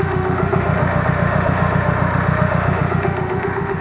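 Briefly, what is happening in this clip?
Renault dCi four-cylinder diesel engine idling steadily, heard up close in the open engine bay.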